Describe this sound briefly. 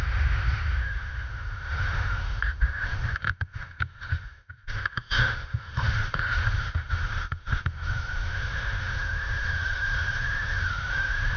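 Steady wind rumble on a GoPro Hero3 camera while skiing, with a hiss of skis sliding over snow.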